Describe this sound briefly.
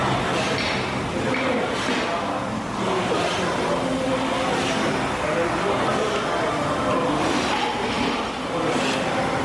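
Concept2 air-resistance rowing machine pulled hard at sprint pace: the flywheel whooshes and surges with each stroke, over and over, with the chain and seat running back and forth.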